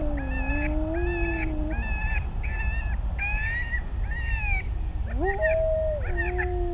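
Coyotes howling and yipping: long wavering howls near the start and again from about halfway through, with a run of short, high, evenly repeated yips, over a low steady rumble.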